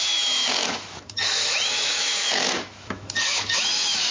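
Cordless electric screwdriver driving screws into a motorcycle's plastic nose panel: the motor whirs in three runs, each rising in pitch and then holding, with short pauses between.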